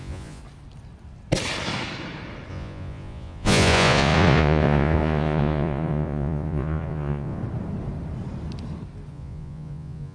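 Two aerial firework bursts about two seconds apart. The second is louder and rolls away in a long echo that fades over several seconds.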